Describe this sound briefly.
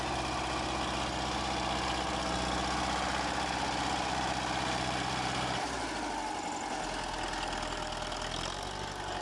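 Belarus 510 tractor's diesel engine running steadily under load as it pulls a potato planter, growing a little louder as it comes closer.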